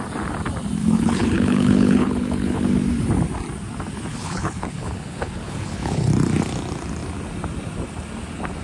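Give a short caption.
Motor scooter riding along a road: engine hum under wind noise on the microphone.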